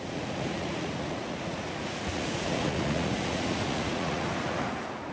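Storm waves crashing against a steel sheet-pile groyne and breaking on a shingle beach: a loud, steady rush of surf that swells a little midway.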